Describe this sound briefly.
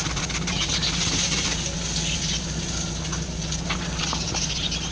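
Hand sanding.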